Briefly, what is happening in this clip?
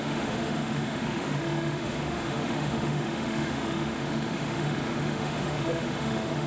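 Mainca CM-41 bowl cutter running, its knives chopping meat in the turning bowl: a steady machine hum.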